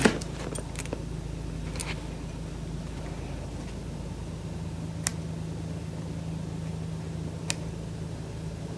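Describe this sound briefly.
Small scissors snipping loose threads from a sneaker's stitching: a few scattered sharp clicks.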